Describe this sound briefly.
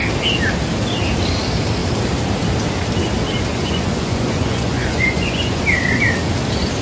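Steady rush of a waterfall.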